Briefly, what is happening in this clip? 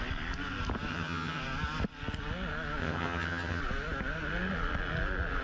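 2023 Yamaha YZ250 two-stroke single-cylinder dirt bike engine, revving up and down as the throttle is worked over rough terrain.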